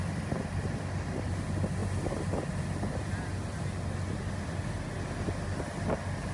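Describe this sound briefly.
An RNLI lifeboat's diesel engines run with a steady low hum under heavy wind buffeting the microphone and the rush of rough sea. Waves slap and spray hits the boat at scattered moments.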